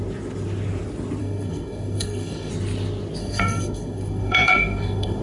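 Wooden spoons clinking against a ceramic soup bowl: a light tap about three and a half seconds in, then a louder, ringing double clink a second later, over a faint steady low hum.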